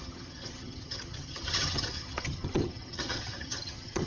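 A plastic seasoning shaker shaken over a beef roast in an enamel roasting pan, with short rattling shakes as the seasoning patters down. A few light knocks follow in the second half.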